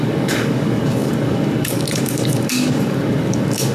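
Fingernails scratching and picking at a sticker stuck on a clear glass carafe: irregular short scratches and small clicks, with light taps on the glass.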